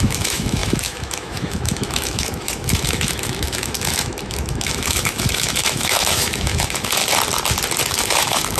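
Plastic packaging crinkling as it is handled: the clear wrap on a diamond painting kit and a small plastic packet of drills. The soft crackles grow louder and busier in the second half.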